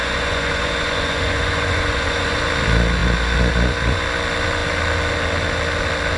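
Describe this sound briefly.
Paramotor engine and propeller running at a steady, even pitch in flight, with wind buffeting the microphone in a few low gusts.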